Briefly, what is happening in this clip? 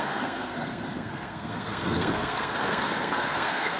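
Tractor engine running under load while the tractor pulls a disc plough through deep, wet mud, with the churning of mud and water mixed in. The sound dips and swells a few times.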